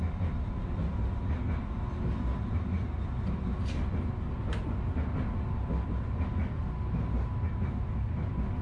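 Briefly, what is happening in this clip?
LVS-86K tram running along the track, heard from inside the passenger cabin: a steady low rumble of wheels on rails.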